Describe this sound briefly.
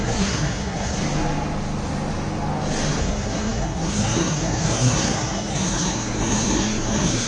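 Ammonia refrigeration plant running, with a Gram compressor feeding a frosted plate freezer: a steady machine hum under a hiss.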